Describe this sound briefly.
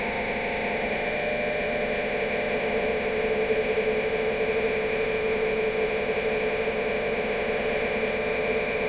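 Radio-controlled Thunder Tiger model helicopter in an MD 369 scale body spooling up.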